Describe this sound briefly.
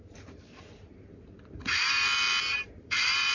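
Novelty red push-button box: faint handling clicks and a sharp click as its clear lid is flipped.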